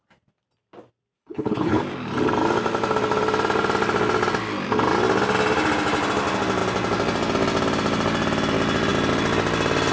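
Yamaha F1ZR two-stroke single-cylinder race engine starts up about one and a half seconds in and runs loud through a modified racing exhaust. It is revved up and down a couple of times, with a crisp, crackly exhaust note.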